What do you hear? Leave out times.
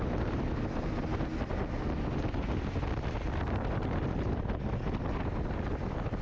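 Engine of a moving vehicle running at speed under heavy wind noise on the microphone.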